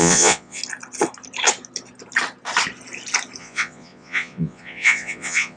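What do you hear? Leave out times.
Close-miked slurping and chewing of instant ramen noodles.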